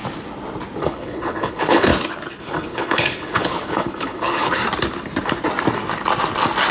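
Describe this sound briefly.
A Contenders football card box being opened and its packs taken out by hand: cardboard flaps handled, wrapping torn and foil packs crinkling.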